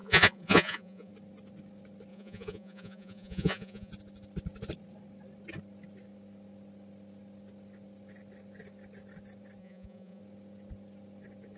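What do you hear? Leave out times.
Graphite pencil writing on drawing paper: faint scratchy strokes in short runs.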